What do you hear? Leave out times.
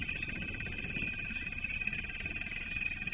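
Steady high-pitched insect chorus with short chirping calls scattered over it throughout.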